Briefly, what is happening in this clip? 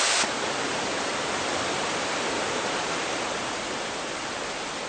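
Water pouring over a small waterfall with a steady rush.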